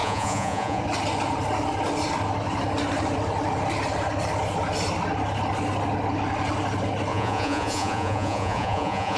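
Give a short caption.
Diesel-electric locomotive running, heard from inside its cab: a steady low engine hum under the rumble and clatter of the wheels on the rails, with scattered sharp clicks. It is loud and echoing while the train is in the tunnel.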